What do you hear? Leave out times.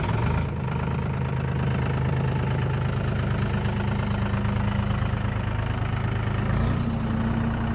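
VST Zetor 5011 PRO tractor's three-cylinder diesel engine started on the key.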